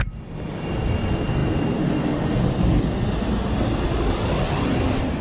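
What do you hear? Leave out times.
City street traffic noise, steady.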